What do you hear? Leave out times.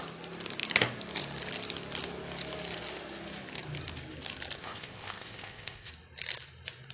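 Clear plastic packaging bags crinkling as they are handled, pulled from a cardboard box and cut open with scissors.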